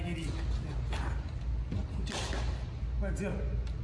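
Karate kata movements: one sharp snap about two seconds in, the uniform cracking on a technique, with softer movement sounds and quiet speech around it.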